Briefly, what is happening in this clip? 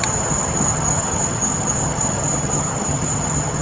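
Chorus of night-singing insects, crickets among them, trilling steadily at two high pitches, with a few faint clicks along the way.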